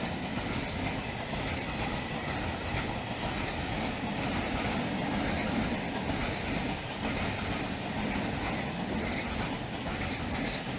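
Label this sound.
freight train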